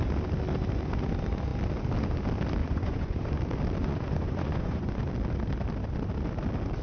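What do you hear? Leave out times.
Gentry Cobra race car's engine heard from the open cockpit at racing speed, buried under heavy wind buffeting on the microphone. The engine note rises and falls with the throttle through the lap.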